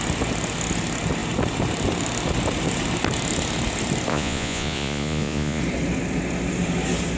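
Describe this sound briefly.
Steady rumble of road and wind noise inside a moving car.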